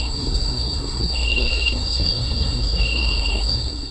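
Night-time insect chorus of crickets: a steady high trill with a shorter chirp repeating about every second and a half, fading out near the end.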